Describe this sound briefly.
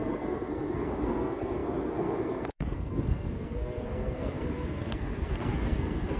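A New York City Subway R160 train, not in service, running through an elevated station without stopping.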